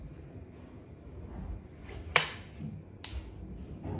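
A sharp click about two and a half seconds in, the loudest sound here, and a fainter one about a second later, as hairdressing tools (a flat iron and a metal sectioning clip) are handled between passes on the hair; a low steady background sits underneath.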